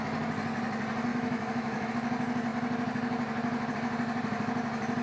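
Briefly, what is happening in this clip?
2019 Honda Rebel 500's 471 cc parallel-twin engine, fitted with an aftermarket exhaust, idling steadily.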